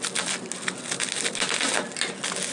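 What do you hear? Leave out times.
Plastic stretch wrap and packing tape being torn and pulled off a cardboard parcel by hand, with irregular, stop-start crinkling and ripping.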